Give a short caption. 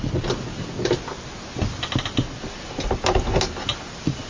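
Touring caravan's hinged acrylic window being pulled shut and its lever catches turned to lock: an irregular run of light clicks and knocks with a few short scraping rustles.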